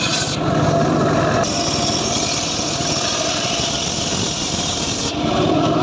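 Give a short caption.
Homemade bench circular saw ripping a plank of rain tree (trembesi) wood.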